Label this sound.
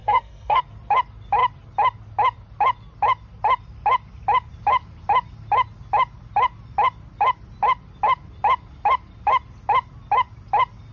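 waterhen call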